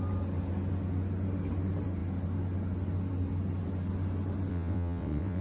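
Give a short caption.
Liebherr PR 746 crawler dozer's diesel engine running steadily under load, a constant low hum, while the blade pushes earth and rock.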